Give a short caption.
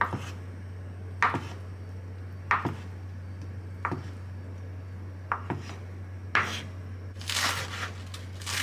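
Kitchen knife cutting on a bamboo cutting board.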